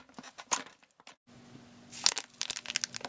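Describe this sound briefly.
Slime being squished, poked and stretched by hand, giving an irregular run of clicks, pops and crackles.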